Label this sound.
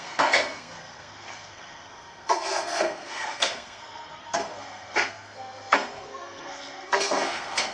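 cooking pot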